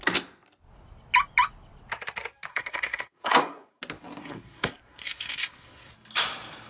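Locks and bolts on doors and a wooden cabinet worked by hand: deadbolts and knob locks turned and a brass slide bolt pushed. It comes as a run of metal clicks and clacks with short sliding scrapes between them, and two small ringing clicks about one and a half seconds in.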